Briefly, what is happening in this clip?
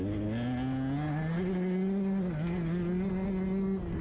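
Tuned Husqvarna 125 cc two-stroke dirt bike engine being ridden hard, revs climbing and dropping over and over with throttle and gear changes.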